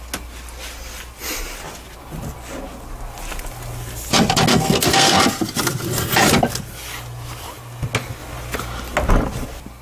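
A refrigerator opened and a heavy stone mortar put inside: a loud scraping, rattling clatter about four seconds in and again briefly near six and a half, then a few clicks and a low thump near the end.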